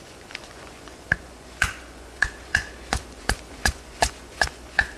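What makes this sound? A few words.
knife batoning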